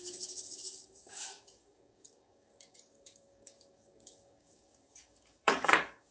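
Scratchy rustling and faint clinks of sugar decorations being picked out of a small steel saucepan, then a short loud brushing noise about five and a half seconds in, as a sleeve passes close to the microphone.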